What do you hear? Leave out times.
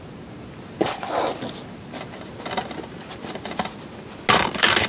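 Hard plastic DVD case being handled and opened: rustling.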